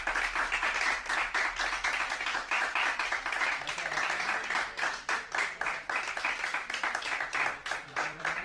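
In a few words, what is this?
applause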